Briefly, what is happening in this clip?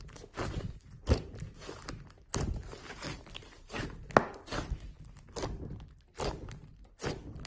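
Hands squeezing and stretching a large mass of glossy slime flecked with small foam beads.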